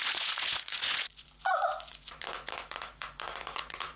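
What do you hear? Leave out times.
Plastic shrink-wrap being peeled and torn off an iPhone box close to the microphone, crinkling and crackling in many sharp snaps.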